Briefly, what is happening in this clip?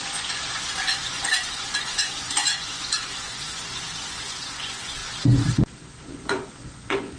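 Parboiled banana slices frying in hot oil in a metal wok: a dense sizzle full of small crackles, loudest as the slices go in and slowly dying down.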